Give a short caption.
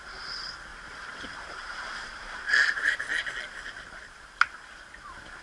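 Sea water washing and lapping against the shore rocks.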